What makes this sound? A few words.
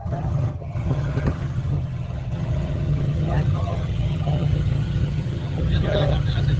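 outboard motor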